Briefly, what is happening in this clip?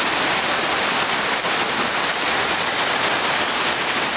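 Waterfall pouring onto the rocks at its base, heard up close: a loud, steady rush of water that never lets up.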